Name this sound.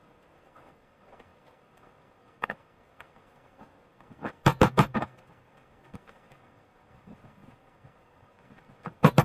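hammer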